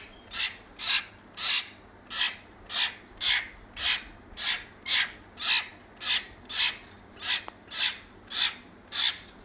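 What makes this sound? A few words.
myna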